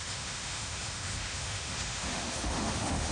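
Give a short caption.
Steady rain falling.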